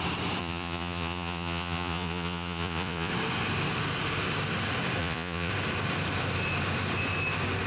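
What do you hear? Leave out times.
Sumitomo SH210 hydraulic excavator's diesel engine running steadily as it digs and swings.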